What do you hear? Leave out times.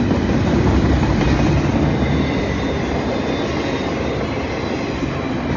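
Double-stack intermodal freight train's well cars rolling past close by: a steady low rumble of steel wheels on the rails, with a faint high squeal from the wheels.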